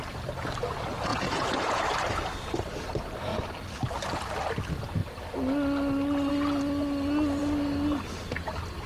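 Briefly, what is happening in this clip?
Small waves lapping and splashing against shoreline boulders.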